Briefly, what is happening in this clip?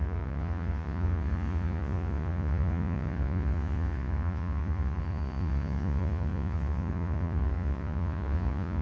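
Freight train rolling across a rail bridge: a steady low rumble of wheels on the rails, without a break.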